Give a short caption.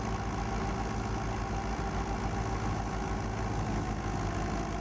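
Fiat 640 tractor's diesel engine running steadily while it drives a wheat thresher, the thresher's drum adding a steady hum and a high whine.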